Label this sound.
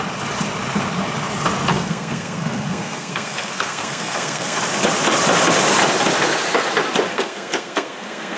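steam locomotive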